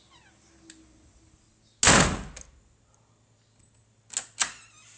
Sound effects > Objects / House appliances
PORTA - DOOR - FORTE - HARD - HINGE - DOBRADICA - CHAVE - KEY - TRINCO - BATIDA - HIT - IMPACT - 3
porta - door - forte - hard - hinge - dobradiça - chave - key - trinco - batida - hit - impact
door, close, lock